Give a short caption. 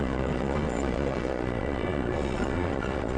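Diesel-hauled train rolling by close at hand: a steady low engine hum under the clatter of wheels over the rails.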